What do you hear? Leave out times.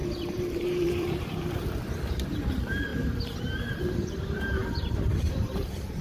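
Small birds chirping in short, repeated high calls.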